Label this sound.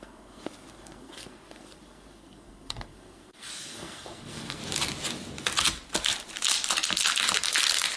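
paper packaging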